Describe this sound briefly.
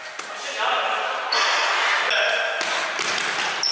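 Basketballs bouncing on a hardwood gym floor, the impacts echoing around a large hall, with players' voices calling out between them.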